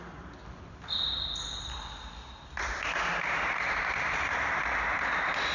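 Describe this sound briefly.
Table tennis point: the ball clicking sharply off the bats and the table.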